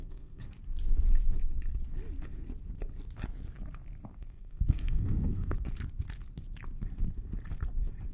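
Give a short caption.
Close-miked chewing of a carne asada burrito, in bursts with pauses between them.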